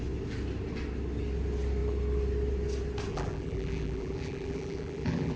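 A steady low rumble with a faint held hum over it, a few light clicks, and one dull thump about four and a half seconds in.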